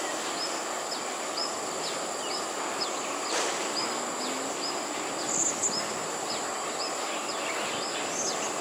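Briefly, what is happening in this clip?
Insects.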